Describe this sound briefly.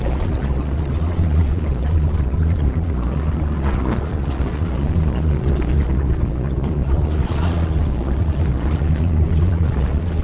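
Small bay waves lapping and splashing against the shore, over a steady low rumble that rises and falls.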